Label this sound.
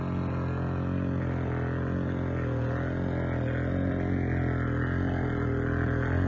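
ATV engine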